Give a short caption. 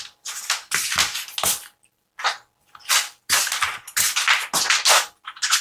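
Two kittens play-wrestling on a mesh-covered stool: quick bursts of scuffling and claws scratching on the fabric, with a few soft thumps.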